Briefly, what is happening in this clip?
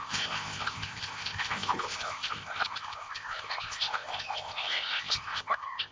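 A flock of domestic turkeys and chickens calling together, turkey gobbles mixed with chicken clucking.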